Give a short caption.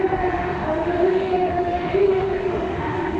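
Indistinct background voices from players or spectators at a cricket ground, murmuring steadily with no clear words.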